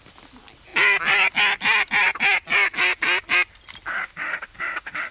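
Duck call blown in mallard quacks: a loud run of about a dozen quacks at roughly four a second, then a softer run of quacks from about three and a half seconds in.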